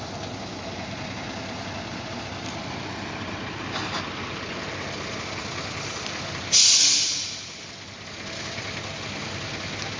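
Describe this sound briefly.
Heavy diesel truck engine running steadily.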